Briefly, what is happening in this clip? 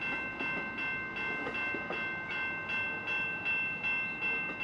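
A commuter train at a station.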